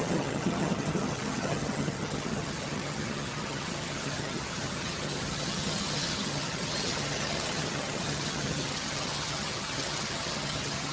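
Heavy rain falling steadily, with rumbling thunder that swells twice, then fades out near the end.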